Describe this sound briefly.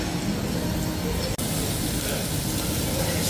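Thick pork pieces sizzling on a tabletop barbecue grill plate. A few sharp metal clicks come from tongs and scissors as the meat is cut and turned.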